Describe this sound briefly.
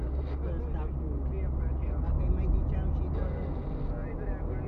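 Steady low rumble of a car driving, heard inside the cabin: engine and tyre noise on the road.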